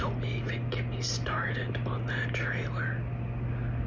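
A woman whispering, breathy unvoiced speech with hissy s-sounds and no words made out, trailing off about three seconds in; a steady low hum runs underneath.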